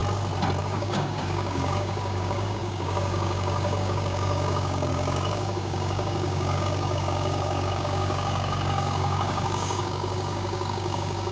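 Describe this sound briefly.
JCB 3DX backhoe loader's diesel engine running steadily with a low drone as the machine works its front loader bucket in sand.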